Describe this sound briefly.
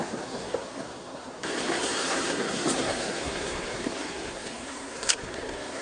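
Sea surf washing over a rocky shore, with wind on the microphone.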